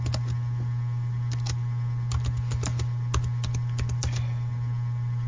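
Typing on a computer keyboard: irregular key clicks for about five seconds, then they stop, over a steady low hum.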